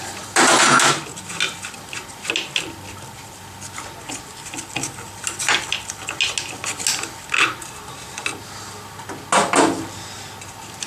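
Metal parts and tools clinking and knocking as the lathe's cover and cable fittings are handled during disassembly. A loud clatter comes about half a second in, then scattered sharp clicks, with a double knock near the end.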